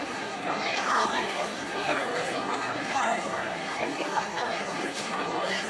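Several people talking at once: overlapping, indistinct conversation and chatter among a group in a room.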